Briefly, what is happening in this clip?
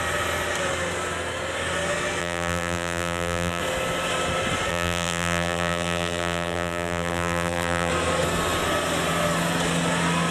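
Kubota DC70 Plus combine harvester's diesel engine running hard as the tracked machine labours through deep, sticky mud, getting steadily louder as it comes closer.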